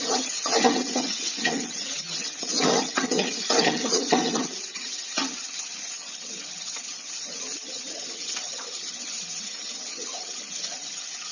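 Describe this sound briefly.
Sliced onions sizzling in hot oil in a kadai.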